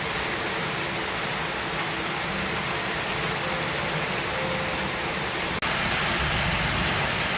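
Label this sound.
rain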